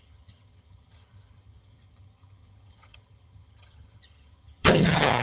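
A single gunshot about four and a half seconds in: a sudden loud blast that fades away over about a second and a half.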